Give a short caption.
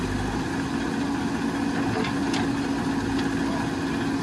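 Diesel engines of a JCB backhoe loader and a tractor running steadily at a heavy idle.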